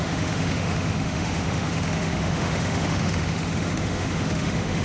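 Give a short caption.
Piston engine of a vintage high-wing taildragger light aircraft, Lycoming-badged, idling on the ground with the propeller turning: a steady low drone that holds the same speed throughout.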